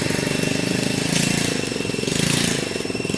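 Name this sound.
engine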